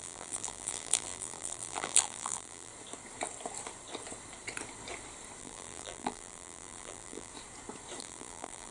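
A man chewing a mouthful of steak bridie, a meat pastry: faint mouth noises with small irregular clicks and crackles, a few of them a little louder.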